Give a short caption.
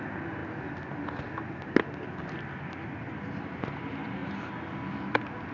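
Steady outdoor background with faint voices, broken by several sharp pops of a baseball smacking into a leather glove.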